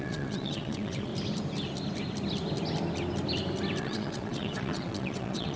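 Birds chirping faintly and now and then over a steady background hiss.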